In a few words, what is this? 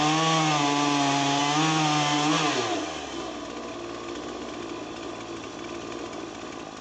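chainsaw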